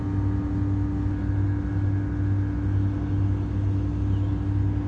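An air conditioner's outdoor unit running: a steady low hum with a constant droning tone that does not change.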